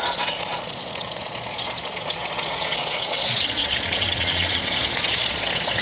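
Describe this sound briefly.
Masala-coated fish slices deep-frying in hot coconut oil in a cast-iron pan: a loud, steady sizzle.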